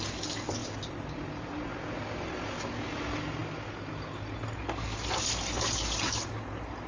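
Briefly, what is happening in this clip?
Kitchen tap running into a sink in spells, water splashing as long eggplants are rinsed and rubbed by hand.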